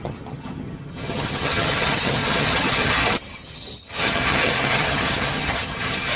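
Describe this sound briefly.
Fountain firework spraying sparks.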